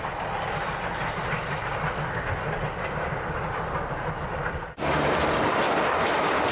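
GWR Dukedog 9017, a 4-4-0 steam locomotive, running with a goods train. It is heard first as a faint, steady distant sound. After a sudden cut about four and a half seconds in, it is much louder, with regular sharp clicks about three times a second.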